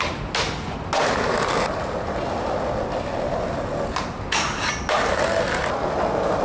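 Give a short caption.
Skateboard wheels rolling on concrete, with several sharp clacks and knocks of the board along the way, including two longer loud stretches.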